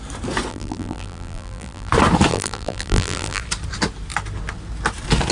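Rustling and light clicks of things being handled on a workbench, with one sharp knock about two seconds in.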